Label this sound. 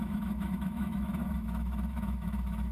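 car engine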